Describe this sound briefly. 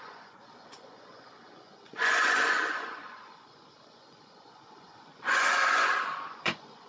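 Breathing through a rubber GP-5 gas mask and its corrugated hose.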